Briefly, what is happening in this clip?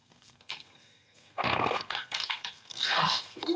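Pages of a picture book being handled and turned: a few light clicks.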